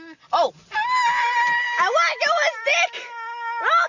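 A high-pitched vocal squeal held on one steady note for nearly three seconds from about a second in, with other short voice sounds breaking over it; a lower hummed note ends just as it begins.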